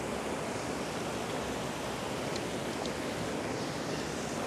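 Steady rush of a mountain stream's water pouring over a small rocky cascade, with two faint ticks about halfway through.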